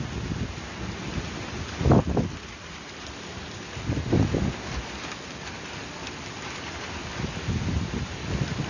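Rain falling steadily during a thunderstorm, an even hiss, with two brief low thumps about two and four and a half seconds in.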